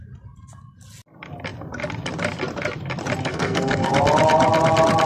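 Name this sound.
sewing machine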